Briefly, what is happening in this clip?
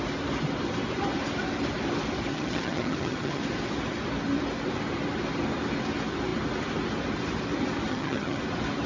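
Steady, even background hum of room noise with no distinct events.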